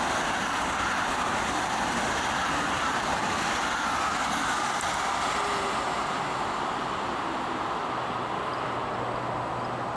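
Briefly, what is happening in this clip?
ICE high-speed train passing close by.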